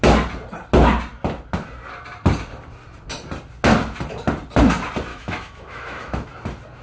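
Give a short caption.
Boxing gloves punching an Everlast heavy bag on a stand: sharp thuds in quick combinations of two or three, with short pauses between them.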